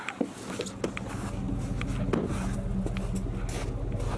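A vehicle engine running steadily. It builds over the first second or so and then holds, with a sharp knock just under half a second in and another a little after two seconds.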